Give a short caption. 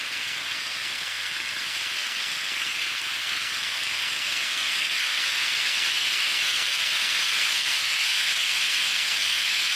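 Long HO scale model train of coal gondolas running around a spiral of track: a steady rushing rattle of many small wheels on the rails, growing steadily louder as the train speeds up.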